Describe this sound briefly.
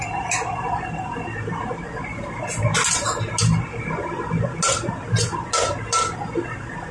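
Metal spatula clinking and scraping against a stainless-steel wok while stir-frying eggplant and carrots, in irregular strokes.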